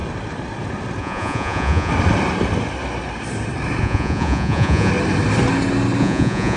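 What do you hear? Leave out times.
Renault 320dCi dump truck's diesel engine running steadily while the tipper body is lowered.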